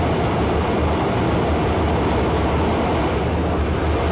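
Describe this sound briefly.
Aircraft taxiing: loud, steady engine noise with a thin high whine.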